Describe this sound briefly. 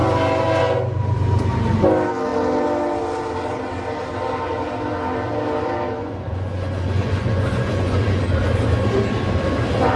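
Diesel freight locomotive sounding its multi-chime air horn for a grade crossing in long blasts.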